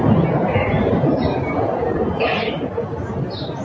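Birds chirping in short, slightly falling calls, scattered through a steady hum of outdoor street noise.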